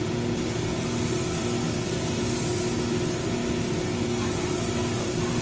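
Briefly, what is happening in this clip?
Coffee roaster's cooling tray running, its motor-driven stirring arm sweeping freshly roasted beans around: a steady mechanical whir over the rustle of the beans.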